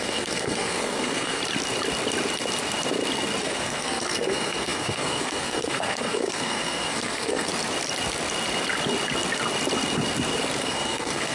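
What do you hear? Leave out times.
Underwater sound picked up by a camera in the sea: a steady hiss scattered with sharp clicks and crackles and short low blips.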